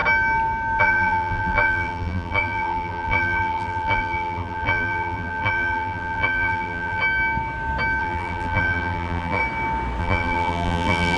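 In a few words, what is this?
crossing bell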